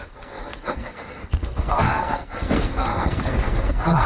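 Mountain bike descending a dirt forest trail at speed: tyres on loose dirt with a fast, irregular clatter of knocks and rattles from the bike over the bumps.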